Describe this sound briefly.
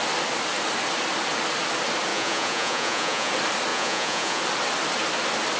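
Steady, calm rain falling: an even, unbroken hiss with a few faint drop ticks.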